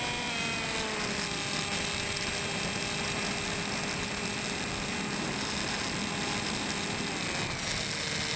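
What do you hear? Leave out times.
Electric motor and propeller of an RC model plane, heard from a camera on board.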